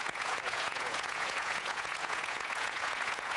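Studio audience and game-show contestants applauding: many hands clapping steadily.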